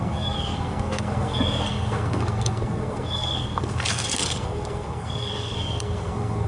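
Background ambience: a steady low hum, with a short high chirp repeating about once a second and a brief hiss about three and a half seconds in.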